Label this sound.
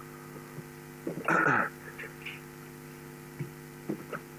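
cough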